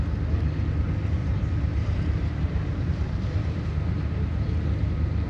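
Boat engine running steadily, a low drone with an even rush of wind and water over it.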